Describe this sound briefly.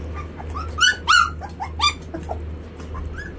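Kerry Blue Terrier puppies, almost four weeks old, whimpering and yelping: a string of short, high, squeaky cries.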